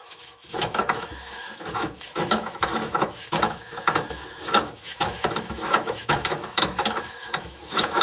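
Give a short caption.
Wrench working the stem nut of an old under-sink shutoff valve, with many quick, irregular metal clicks and scrapes as the valve is taken apart to get at its worn-out washer.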